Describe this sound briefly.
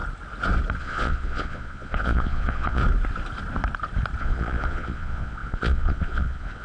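Fast creek water rushing and splashing around a paddled kayak, with irregular knocks and splashes from the paddle and hull, and some wind rumble on the microphone.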